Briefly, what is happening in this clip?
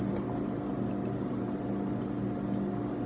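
A steady machine hum with several fixed pitches, like a running appliance or fan.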